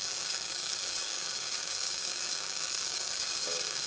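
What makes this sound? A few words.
welder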